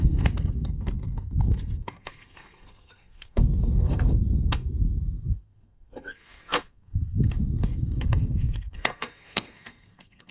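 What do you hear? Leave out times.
Plastic clicks and snaps as the housing of a cordless vacuum's power brush head is unclipped and pried apart by hand.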